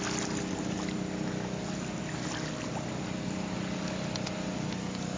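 A small engine running steadily at constant speed.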